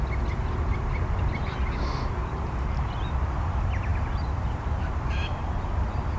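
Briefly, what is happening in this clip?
Open-field ambience: steady wind rumble on the microphone.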